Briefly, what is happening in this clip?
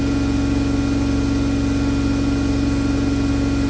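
Hoover Nextra top-loading washing machine spinning steadily at high speed: a constant-pitched motor drone over a low drum rumble and hiss, holding the same speed throughout.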